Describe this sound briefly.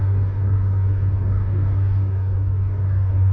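Steady drone of a Piper PA-32's six-cylinder piston engine and propeller, with airflow noise, heard in the cabin on final approach to land.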